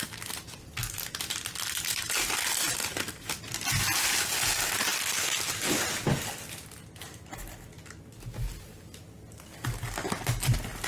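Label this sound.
foil wrapper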